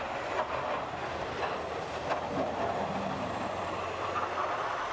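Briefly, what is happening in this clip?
Large municipal snow plow truck passing: its turbo diesel engine running while the plow blade scrapes and rattles along the snow-covered road.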